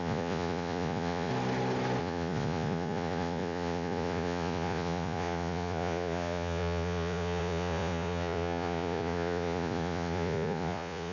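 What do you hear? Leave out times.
Mercury 8 hp outboard motor running steadily while pushing the boat along.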